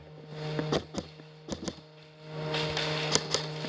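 Scattered sharp cracks of airsoft fire, several in quick pairs, over a steady low hum that drops out for about a second midway.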